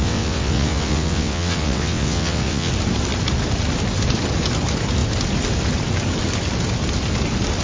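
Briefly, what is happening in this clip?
Wood fire burning in a fire pit: a steady low rumble of flames with frequent small pops and crackles from the burning logs.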